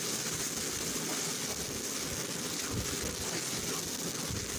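Masala paste sizzling steadily in hot mustard oil in a kadhai while it is stirred, with a couple of soft knocks.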